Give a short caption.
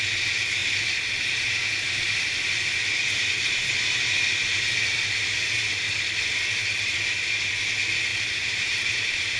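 Snowmobile running steadily along a trail at constant speed: a low engine drone with a steady high whine over it, unchanging throughout.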